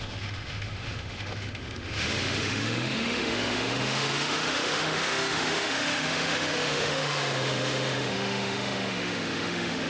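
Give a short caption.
Mud-bogging truck's engine running low and steady.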